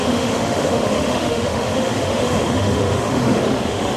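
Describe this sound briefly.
Narrow-gauge steam train running, heard from on board: a steady rumble with wheels clicking over rail joints.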